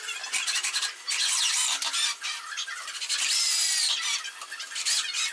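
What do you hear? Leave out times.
Cordless drill driving screws into OSB board in short high-pitched bursts that squeal as the screws bite.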